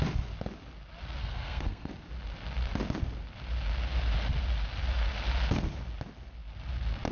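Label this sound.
fireworks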